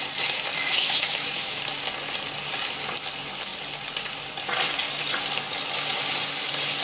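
Bacon rashers frying in oil in a stainless steel frying pan: a steady sizzle, with a few light clicks as a fork turns and lifts the rashers against the pan.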